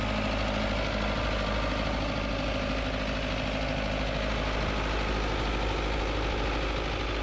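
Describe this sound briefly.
Ford 5030 tractor's 4.2-litre four-cylinder diesel engine running steadily.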